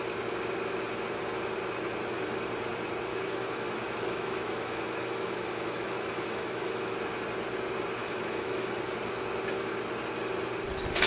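A steady mechanical hum: a constant low drone with a hiss over it, broken once near the end by a single sharp click.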